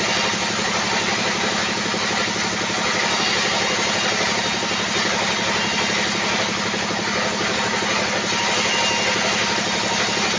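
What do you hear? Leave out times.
A sawmill band saw driven by a diesel engine runs steadily as rough slabs of wood are fed through the blade.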